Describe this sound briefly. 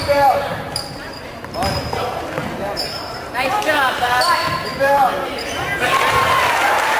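Basketball being dribbled on a hardwood gym floor, repeated sharp bounces, among spectators' voices and shouts ringing in the hall.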